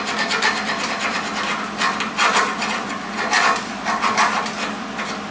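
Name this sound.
file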